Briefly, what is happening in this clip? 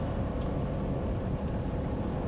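ATV engine running steadily while the machine rides along, a constant drone with one steady held tone.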